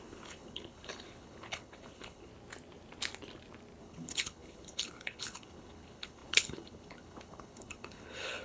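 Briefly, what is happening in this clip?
Close-miked chewing of a hard-boiled egg.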